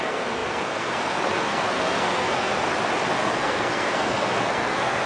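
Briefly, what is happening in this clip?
River water rushing steadily, an even wash of noise.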